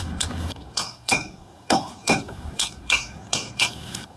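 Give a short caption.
Ratcheting head of a torque wrench clicking as spark plugs are tightened into a BMW S65 engine.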